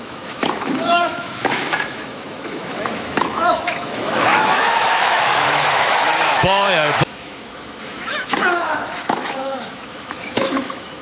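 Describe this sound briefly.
Tennis rally on a clay court.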